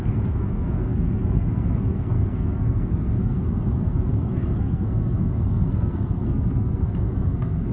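Cabin noise of an Airbus A330-200 airliner on approach to landing: a steady low rumble of engines and airflow heard through the cabin.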